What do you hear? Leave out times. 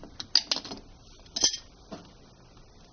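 Sharp metallic clicks and clinks of pliers and a metal hose clip being worked off a washing machine's drain hose at the pump.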